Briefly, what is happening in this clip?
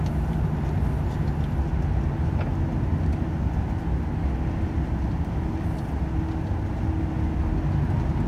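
Volvo FH 500 truck's 13-litre inline-six diesel running steadily under way, an even low drone with a low rumble beneath.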